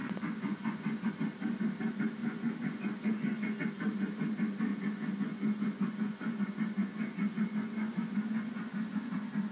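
Model railway's small electric motor running steadily, a hum with a fast, uneven pulse.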